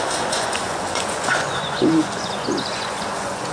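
Outdoor ambience in a pause of speech, with faint high bird chirps, two sharp clicks about a second and a half apart... actually about a third of a second apart, a little over half a second in, and a short low murmur twice near the middle.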